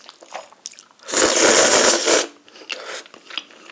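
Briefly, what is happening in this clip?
Close-miked mukbang eating.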